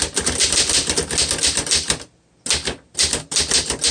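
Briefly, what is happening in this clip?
1924 Royal 10 manual upright typewriter being typed on: fast runs of key strokes, each a sharp clack of the typebar striking the platen. Two long runs with a short pause between.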